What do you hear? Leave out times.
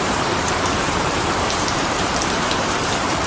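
Gentle rain falling steadily, an even hiss with scattered sharp ticks of single drops.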